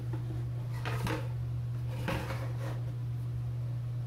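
A paintbrush scrubbing paint in a watercolor palette, in two short scratchy bursts about a second apart, over a steady low electrical hum.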